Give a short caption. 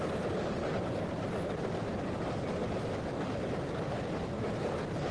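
Double-stack container freight cars rolling across a high steel trestle bridge.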